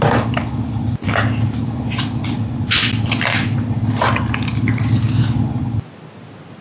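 Pages of a photo book being flipped and handled: a run of papery rustles and crinkles over a low hum, all stopping about six seconds in.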